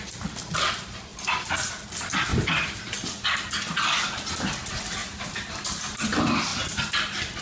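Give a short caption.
Two dogs play-wrestling on a hardwood floor: claws clicking and scrabbling on the wood, with occasional short vocal noises from the dogs.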